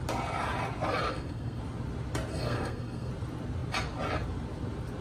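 Metal slotted spoon stirring rice into boiling broth in an aluminium pot: three sharp clinks of the spoon against the pot, each followed by a short swish through the liquid. A steady low hum runs underneath.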